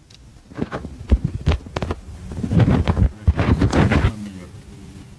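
Handling noise from a table microphone being adjusted: knocks, bumps and rubbing picked up by the mic for about three and a half seconds, loudest in the middle.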